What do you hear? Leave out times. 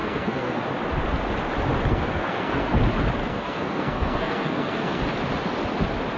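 River water rushing and splashing around a kayak running riffles, with wind buffeting the microphone in irregular low gusts.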